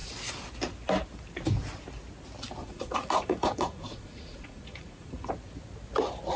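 A person eating and drinking close to the microphone: faint, scattered mouth clicks and smacks, a sharper click about half a second in and a cluster of them about two and a half seconds in.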